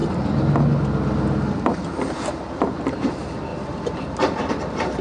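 Dodge Ram pickup truck running and rolling slowly, heard from inside the cab as a steady low engine hum, with occasional short knocks.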